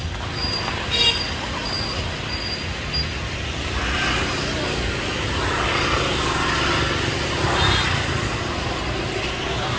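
Busy street at night: a steady hum of motorbike and car traffic passing close by, mixed with the chatter of a crowd of people.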